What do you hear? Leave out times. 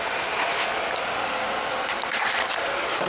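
Handling noises.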